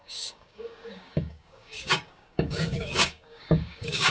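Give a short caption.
Drywall knife spreading and scraping hot mud (setting-type joint compound) over a spot in a drywall patch.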